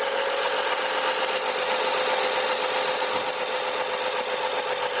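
BMW F07 535i GT's 3.0-litre N55 turbocharged petrol straight-six idling steadily, hot, just after being restarted. The odd noise it had made on hot restarts does not appear.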